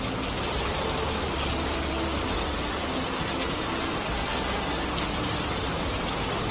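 Steady rain-sound track: an even hiss of falling rain with scattered faint drop ticks. A few faint held tones lie underneath.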